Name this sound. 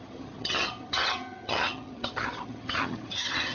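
wok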